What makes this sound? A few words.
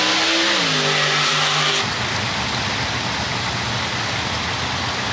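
race car engine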